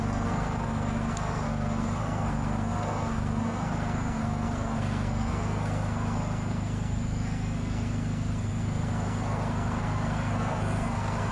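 Steady low drone of an engine running at a constant speed, with a few faint clicks over it.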